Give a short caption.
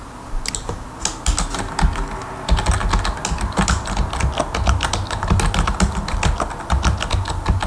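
Typing on a computer keyboard.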